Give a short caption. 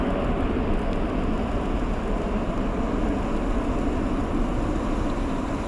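Boeing 747-8F freighter's four GEnx-2B turbofan engines climbing away after take-off: a steady, broad jet rumble that slowly fades as the aircraft recedes.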